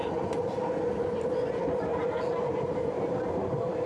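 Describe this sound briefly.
BART train running at speed, heard from inside the car: steady rumbling wheel-on-rail noise with a constant tonal hum.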